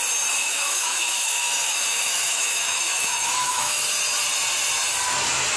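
A power tool running steadily at one speed: a loud, even hiss with a thin high whine.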